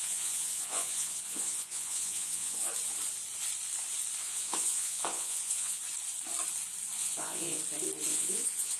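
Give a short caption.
Gongura and spinach leaves frying with garlic and dried red chillies in a non-stick wok: a steady sizzle, with short scrapes of the spatula as it stirs.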